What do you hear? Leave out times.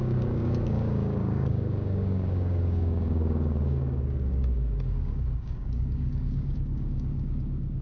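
2004 Subaru Impreza WRX STI's turbocharged flat-four engine through a Tomei aftermarket exhaust, heard from inside the car. The engine note climbs and drops again several times as the car accelerates and shifts.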